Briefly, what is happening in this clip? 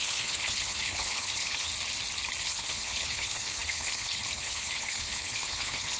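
Hot oil sizzling steadily as two whole croaker fish pan-fry.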